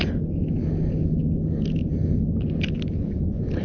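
Hands unhooking a jig from the mouth of a small yellow bass: a few scattered soft clicks and crackles of handling over a steady low rumble.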